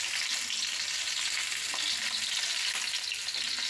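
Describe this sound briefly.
Stuffed tomatoes sizzling in hot oil in a metal kadhai, a steady crackling fry, with a metal spatula stirring and turning them now and then.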